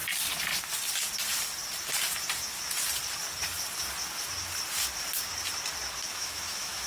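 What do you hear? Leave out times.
Steady high-pitched insect drone of the forest.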